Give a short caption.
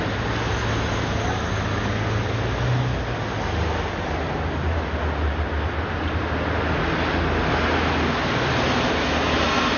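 Steady street traffic rumble at a tram stop.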